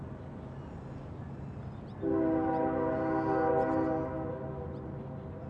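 Diesel freight locomotive's horn blows loud about two seconds in, a steady chord of several notes held about two seconds and then trailing off. Under it runs the steady rumble of the train.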